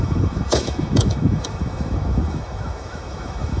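A plastic vacuum cleaner powerhead being struck hard: one loud, sharp crack about three-quarters of a second in, then two lighter knocks about half a second apart. Wind rumbles on the microphone. The powerhead holds together under the blows and is tough to break.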